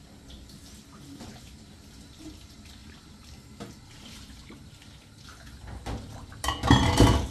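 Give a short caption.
Dishes being washed under a running tap in a steel sink: water splashing, with clinks and knocks of plates and glasses.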